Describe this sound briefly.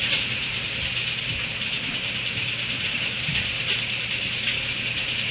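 A donkey pulling hay from a metal hay rack, the rack rattling and giving a few sharp knocks, over a steady high hiss.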